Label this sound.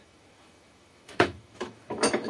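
hand saw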